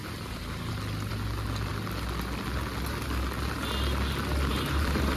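Steady rain hissing down on a wet street, with a low rumble that builds and grows louder through it.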